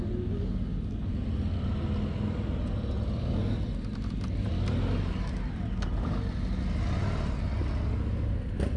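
Sport motorcycle engine idling steadily, a continuous low rumble.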